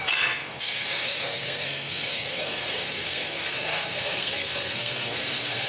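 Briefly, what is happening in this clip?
Compressed-air spray gun with a hanging suction-feed cup, spraying paint.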